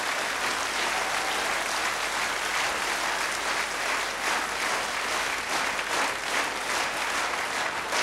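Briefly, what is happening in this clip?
Large audience applauding.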